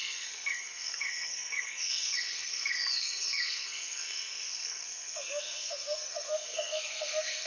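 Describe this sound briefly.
Ambient nature-sound soundtrack: repeated bird-like chirps over a rapid pulsing insect-like trill.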